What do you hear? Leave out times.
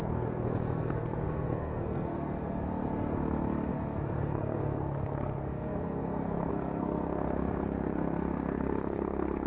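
Honda CB350 RS single-cylinder engine running through its stock exhaust, heard on board at highway speed.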